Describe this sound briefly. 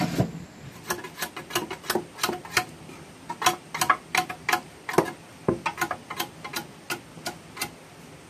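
Machete chopping into a thick green bamboo pole held upright on a wooden block, cutting a ring through it.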